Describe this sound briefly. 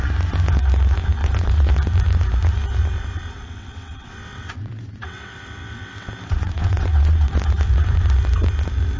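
Junior banger race car heard from inside the cabin, its engine running hard under way with a heavy low rumble.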